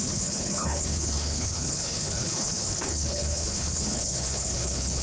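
Steady high-pitched drone of insects, over a low rumble, with a few faint short chirps and a single faint click about three seconds in.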